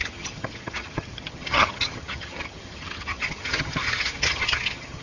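Footsteps of a hiking shoe on loose stone rubble and gravel, crunching and scraping in irregular steps, louder about one and a half seconds in and again near the end.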